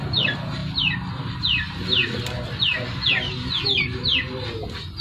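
Chicks peeping: a steady run of short, high, falling cheeps, two or three a second, with fainter lower clucking beneath.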